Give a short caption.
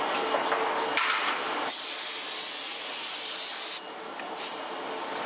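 Forging-shop machinery noise at a forging press: a steady machine hum with a couple of metal knocks.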